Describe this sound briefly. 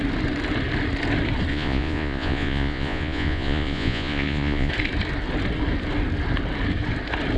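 Wind rushing over the microphone of a mountain bike's on-board camera, mixed with knobby tyres rumbling and rattling over a dirt forest trail at speed. A few sharp knocks come from bumps early on.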